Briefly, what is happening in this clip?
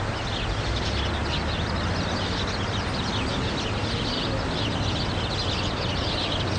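City park lakeside ambience: the steady rush of jet fountains spraying into the lake, with many birds chirping continuously over it and a low rumble of city traffic underneath.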